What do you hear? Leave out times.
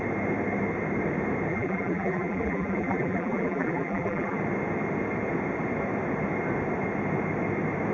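Cabin noise of a Boeing 777-200's GE90 jet engines as the airliner rolls out after landing: a steady rushing drone with a thin high whine running through it.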